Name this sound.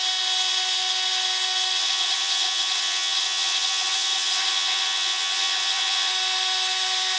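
power tool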